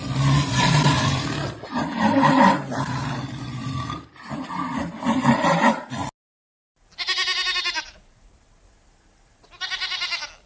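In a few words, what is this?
jaguar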